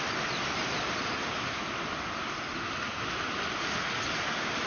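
Distant surf breaking on a sandy beach: a steady, even rushing hiss.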